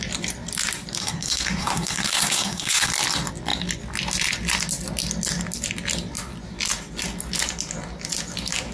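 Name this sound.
cellophane wrapper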